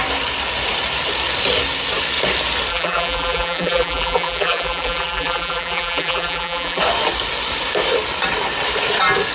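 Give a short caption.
Metal spoon stirring and scraping a tomato mixture frying in oil in a metal pot.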